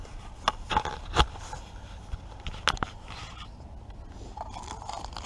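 Crinkling and rustling of a plastic instant-noodle packet being handled over an aluminium mess tin, with several sharp clicks and knocks, and a denser stretch of crinkling near the end.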